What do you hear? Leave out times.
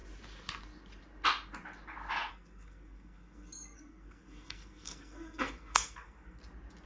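Sharp plastic clicks and handling noises from a blood glucose testing kit: a lancing device being opened and fitted with a fresh lancet, a test-strip vial and the meter handled in their zippered case.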